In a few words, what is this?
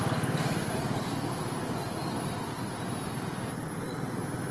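ambient noise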